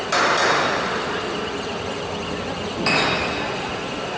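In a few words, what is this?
factory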